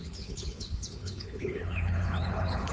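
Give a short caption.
Birds chirping with short high calls, ending in a quick run of them.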